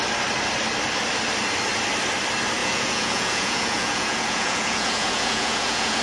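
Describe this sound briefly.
Cummins ISX15 inline-six diesel engine running steadily on a test stand, sounding healthy.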